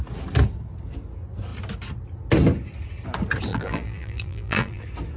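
Tools and plastic gear being handled and packed into a plastic bucket: scattered knocks and clunks, the loudest about two and a half seconds in, with smaller clicks between, over a low steady rumble.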